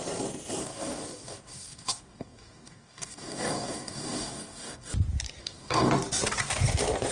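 A utility knife cutting through a foam board, a quiet scraping, tearing drag in short strokes. About six seconds in, a sudden louder tearing and scraping starts as the foam board is pulled apart along the cut.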